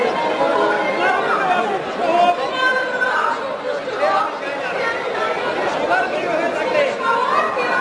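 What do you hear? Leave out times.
Actors' spoken stage dialogue, with no other distinct sound.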